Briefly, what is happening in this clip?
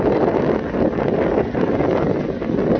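The four Pratt & Whitney R-2800 radial piston engines of a Douglas DC-6B running steadily as the airliner rolls down the runway away from the listener.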